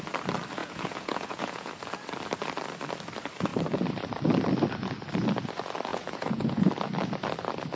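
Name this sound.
rain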